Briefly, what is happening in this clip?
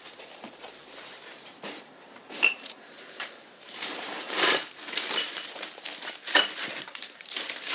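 Irregular clattering and clinking, with bursts of rustling noise in between.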